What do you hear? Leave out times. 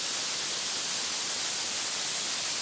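Top Fuel dragster's supercharged nitromethane-burning Hemi V8 running during its pit warm-up, heard as a loud, unchanging, hiss-like wash of noise with no rise or fall.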